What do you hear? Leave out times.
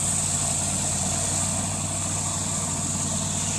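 Engine of an antique ice saw running steadily while its circular blade cuts through lake ice with a loud high hiss.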